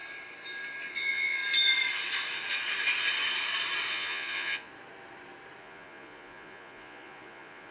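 Recorded train sound played through a phone's speaker: several steady high tones over noise, cutting off suddenly just before five seconds in. A faint steady hiss follows.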